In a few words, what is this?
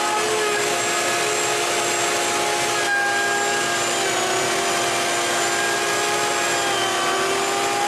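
router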